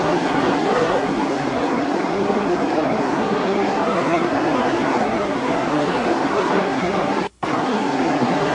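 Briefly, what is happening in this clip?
Steady wash of ocean surf and wind on the camcorder microphone.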